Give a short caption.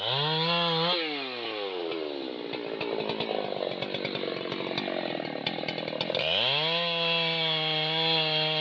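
Two-stroke chainsaw cutting into a rain tree (trembesi) trunk.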